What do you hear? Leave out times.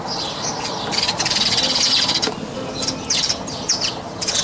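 House sparrows chirping.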